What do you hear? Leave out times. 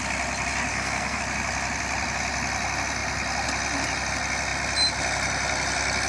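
Crawler bulldozer's heavy diesel engine running steadily, growing slightly louder over the stretch.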